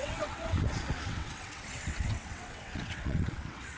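A bunch of road-racing cyclists riding past close by, with irregular low rumbles and voices in the background.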